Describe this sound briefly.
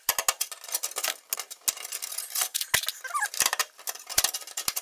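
Handling noise of small metal parts worked by hand against the truck box's sheet metal.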